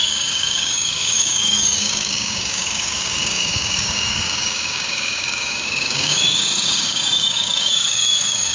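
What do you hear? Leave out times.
Esky Big Lama coaxial RC helicopter in flight: the high whine of its battery-powered electric motors and rotors, wavering up and down in pitch as the throttle changes.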